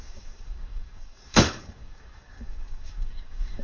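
A door slamming shut once, about one and a half seconds in, over a steady low rumble.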